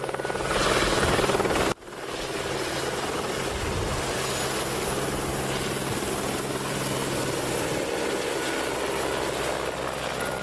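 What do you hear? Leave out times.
Helicopter engine and rotor running, loud and steady with a high whine over a low drone.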